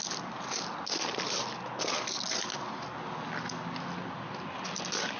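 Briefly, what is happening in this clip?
Footsteps crunching on loose gravel.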